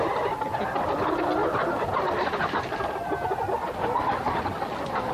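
A flock of laying hens clucking and calling, faint, with many short calls overlapping throughout.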